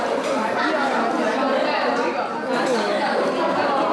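Indistinct chatter of several people talking over one another, with no single clear voice.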